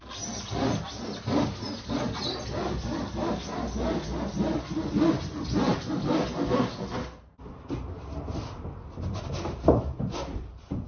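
A saw cutting through a foil-faced Kingspan Therma rigid foam insulation board in quick, steady back-and-forth strokes, stopping about seven and a half seconds in. Then quieter rubbing and a few light knocks as the cut board is pushed into place between timber wall studs.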